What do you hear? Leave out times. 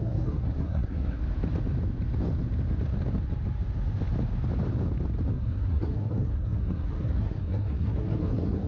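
BMW R1150GS's boxer twin engine riding under way, with heavy wind rumble on the microphone.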